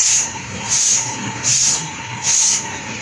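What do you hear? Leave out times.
Fine handloom cotton saree cloth swishing as it is shaken out and spread open by hand.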